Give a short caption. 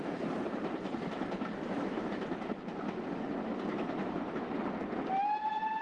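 Steam locomotive working a passenger train along the line, a steady rush of exhaust and rail noise.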